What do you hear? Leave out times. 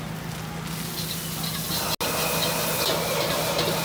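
Stir-frying in a wok over a gas wok burner: a metal ladle scrapes and knocks against the wok while the food sizzles, over the steady noise of the burner and a steady low hum.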